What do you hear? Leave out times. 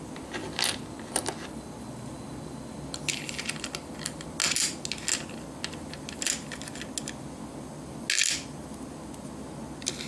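Small hard plastic toy pieces clicking and tapping against a miniature plastic toy frying pan and its lid as they are handled.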